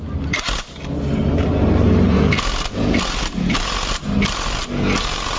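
Electric power wrench running in several short bursts from about half a second in, tightening the clutch nut on a Honda Supra motorcycle's clutch.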